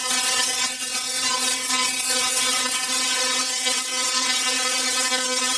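Tesla coil firing: a loud, steady buzzing tone with a crackling hiss from the sparks arcing between its dome and the grounding rings, cutting in abruptly.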